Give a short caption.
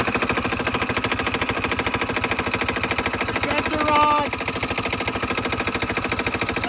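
Snorkeled riding lawn mower engine with a raised exhaust, running steadily with a fast, even beat just after starting.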